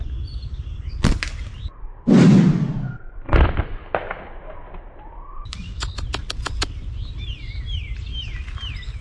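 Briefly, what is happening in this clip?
Wild birds chirping.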